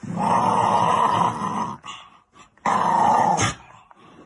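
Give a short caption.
A Shiba Inu growling: three long growls.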